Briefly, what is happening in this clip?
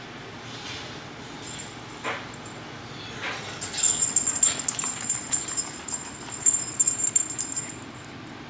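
Small terrier puppy whimpering.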